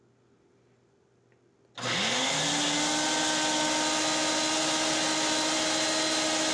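Ninja countertop blender switched on about two seconds in: the motor spins up with a quick rising whine, then runs loud and steady, pureeing chunks of mini peppers, tomato, onion and mushrooms.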